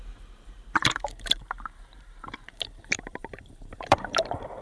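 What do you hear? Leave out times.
Sharp knocks and clatter against a small boat.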